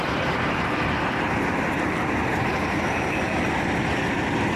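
Steady low rumble of an idling truck engine.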